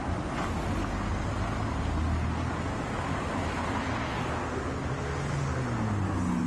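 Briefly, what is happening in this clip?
Road traffic close by: cars passing with a tram running along the street.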